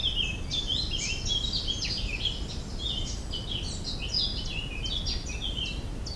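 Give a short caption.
Several wild birds singing at once in a dense, continuous run of short high chirps and trills, a dawn chorus, over a faint steady low hiss.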